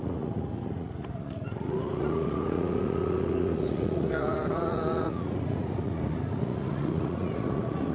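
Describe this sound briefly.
A road vehicle's engine running under way, with wind and road noise.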